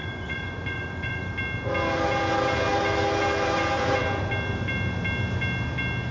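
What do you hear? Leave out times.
Freight train horns sounding for grade crossings, over the low rumble of approaching diesel locomotives. A GE locomotive leading an intermodal stack train blows three separate blasts. After a cut, a CSX GE locomotive leading a train of empty open-top hoppers blows two long blasts and a short one, its engine rumble growing as it nears.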